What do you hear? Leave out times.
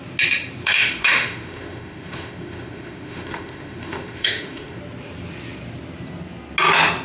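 Glass bowl clinking against the rim of a metal frying pan as small sandesh balls are tipped out of it.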